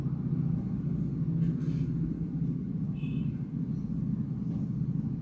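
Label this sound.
background rumble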